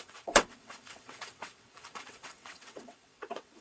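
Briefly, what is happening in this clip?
Small clicks, taps and scrapes of hands working at a harpsichord's wooden register and its capstan adjustment screws, in scattered bursts with quiet stretches between.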